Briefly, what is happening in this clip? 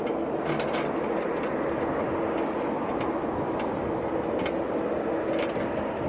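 Distant, steady jet-engine rumble of an Airbus A330-200 on final approach, with a dozen or so scattered light clicks over it.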